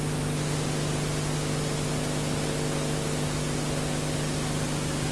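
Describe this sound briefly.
Steady hiss with a low electrical hum and no programme sound: the background noise of an old analogue videotape transfer.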